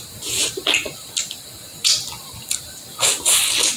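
Close-up eating sounds: a string of sharp clicks and short wet, squishy smacks as crab meat is picked apart by hand and chewed.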